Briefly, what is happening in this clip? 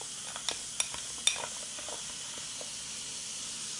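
Metal spoon stirring in a drinking glass, clinking against the glass over and over, over the fizz of baking soda reacting in citric acid solution.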